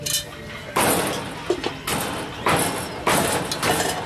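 A run of heavy knocks, like blows or chops, beginning about half a second in and repeating at roughly two a second, each loud and short.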